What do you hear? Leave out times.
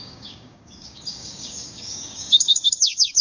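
Grey-headed goldfinch singing.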